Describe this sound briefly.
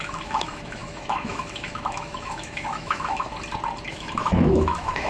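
Water running from a bathroom washbasin tap, with small knocks against the basin.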